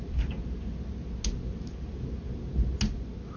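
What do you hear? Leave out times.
Lock pick and tension wrench working the pins of a small four-pin brass padlock.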